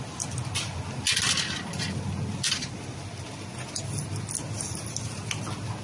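Small metal parts of a VE-type diesel injection pump clicking and clinking as they are handled and fitted by hand: scattered sharp clicks, with a louder cluster about one and a half seconds in and another sharp click about a second later.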